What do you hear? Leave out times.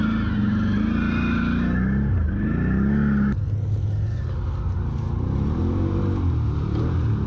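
Can-Am 6x6 ATV engine working at varying throttle, its pitch rising and falling repeatedly while pushing through dense brush, with many short knocks and rattles.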